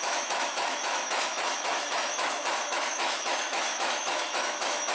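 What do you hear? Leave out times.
Silicon high-speed mechanical stamping press running continuously: its ram strikes in a rapid, even rhythm as strip is fed through from a coil.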